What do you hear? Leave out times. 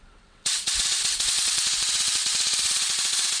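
High-voltage booster module, sold as a 40,000 V generator and run from a single battery cell, arcing across its output wires.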